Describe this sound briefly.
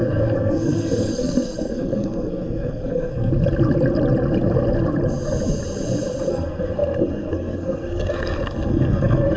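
Underwater sound of a scuba diver breathing through a regulator.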